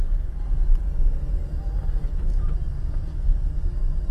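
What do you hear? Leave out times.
Low, steady vehicle rumble.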